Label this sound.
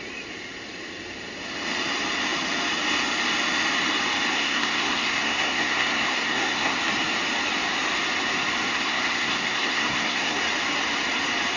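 steam hiss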